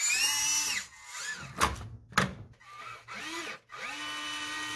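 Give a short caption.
A hobby servo whines through an aluminium spur-gear train in repeated short bursts, rising and falling in pitch each time, as it swings a claw to clamp and lift a steel 1-2-3 block.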